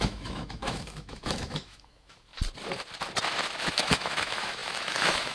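A cardboard shipping box being opened, with scattered clicks and scrapes, then one sharp knock about two seconds in. After that comes a long stretch of plastic bubble wrap crinkling and rustling as it is lifted out of the box.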